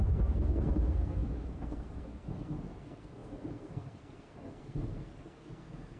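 A roll of thunder, loud and deep at first, fading away over about three seconds. Rain keeps falling afterwards as a quieter steady hiss.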